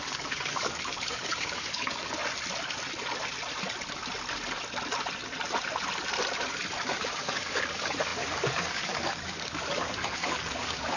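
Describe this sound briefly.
Running water, a steady trickling and splashing.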